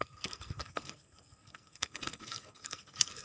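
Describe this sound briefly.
Scattered clicks and rustling handling noise.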